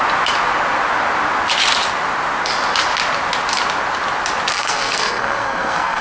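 Soft baked bread rolls being torn apart by hand: a scatter of short, soft crackles and tearing sounds, thickest around one and a half and four and a half seconds in.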